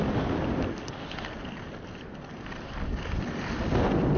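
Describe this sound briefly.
Wind rushing over the microphone of a camera carried by a skier going downhill.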